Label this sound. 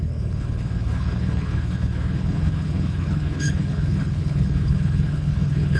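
buggy engine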